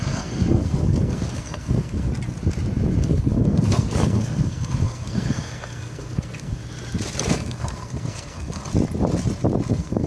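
Wind buffeting the microphone on a moving bicycle, over the rumble of its tyres on brick paving, with a couple of sharper rattles along the way.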